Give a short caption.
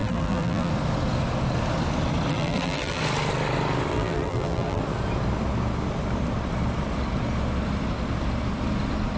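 Heavy diesel construction machinery (dump trucks and bulldozer) running steadily with a deep engine rumble.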